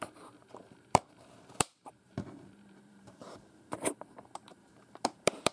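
Plastic fold-out tilt foot of a Cherry G83-6105 keyboard being worked by hand: sharp plastic clicks with a few short scraping rubs, and a quick run of four clicks near the end.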